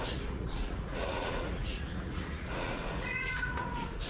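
A cat meowing faintly a few times, with the clearest, most tuneful meow about three and a half seconds in.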